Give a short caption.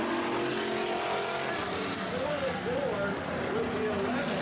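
A pack of street stock race cars' V8 engines running hard on a dirt oval, their pitch rising and falling as they ease off and accelerate through the turns.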